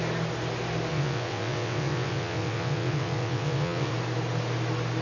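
Exhibit's electric blower fan running steadily: a loud, even rush of air over a low motor hum.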